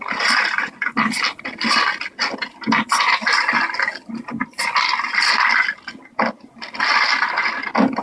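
Pill bottles and medicine boxes being handled on a counter: irregular rattling and scraping in quick bursts, heard through a television's speaker.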